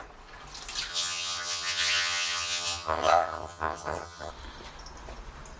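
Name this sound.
water tap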